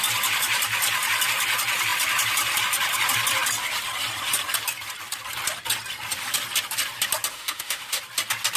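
Wire whisk stirring salt into water in a stainless steel saucepan, dissolving it for a brine: a steady swishing scrape for about four seconds, then a quicker run of light clicks of the wires against the pan that grows fainter toward the end. A low steady hum runs underneath.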